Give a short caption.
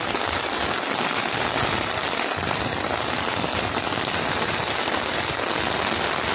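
Steady rain falling on a wet road, foliage and flooded rice paddies, with a low rumble underneath that comes and goes.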